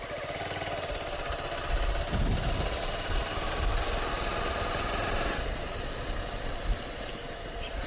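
Bajaj Avenger 220 Cruise motorcycle's single-cylinder engine running steadily while the bike rides along the road.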